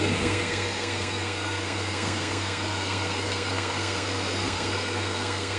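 Portable bucket milking machine running during milking: its vacuum pump gives a steady hum with a hiss over it. A brief louder knock comes right at the start.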